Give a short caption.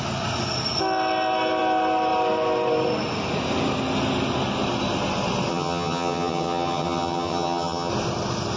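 CSX freight train's diesel locomotive sounding its air horn.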